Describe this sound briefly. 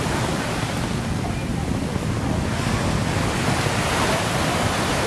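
Sea waves washing on the shore with a steady rushing noise, and wind buffeting the microphone.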